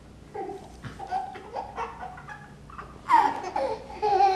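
A toddler laughing and babbling in short bursts, the loudest about three seconds in and another near the end.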